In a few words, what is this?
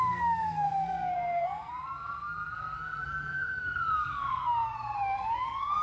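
siren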